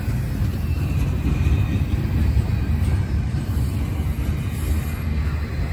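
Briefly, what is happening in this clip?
Norfolk Southern double-stack intermodal freight train rolling past at close range: a steady low rumble of its container well cars on the rails.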